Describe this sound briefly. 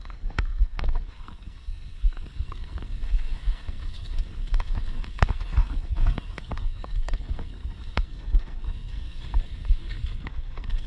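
Mountain bike ridden fast over a rough dirt trail: wind rumbling on the microphone, with constant rattles, clicks and knocks from the bike jolting over bumps and roots.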